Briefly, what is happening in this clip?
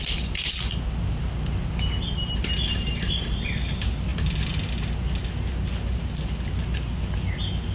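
Handling non-slip grip tape on a steel trailer tongue: light clicks.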